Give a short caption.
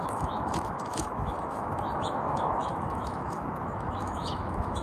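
Downy woodpecker pecking at seed on a snowy feeder tray: light, irregular taps and clicks over a steady background hiss.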